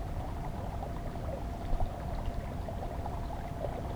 neoscenes: changing the course of nature
New Cuyama, CA, USA